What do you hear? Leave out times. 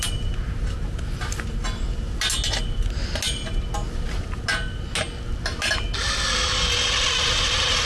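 Scattered clicks and clinks of small parts and tools as a greenhouse door frame is screwed together.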